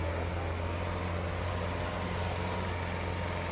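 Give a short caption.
Diesel tractor engine running at a steady, heavily loaded drone as it drags a disc plough through the soil.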